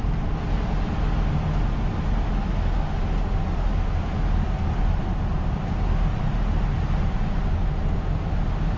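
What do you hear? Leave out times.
Isuzu Erga city bus under way on a rain-soaked road, heard from the driver's seat: a steady diesel engine drone with wet-road tyre hiss over it.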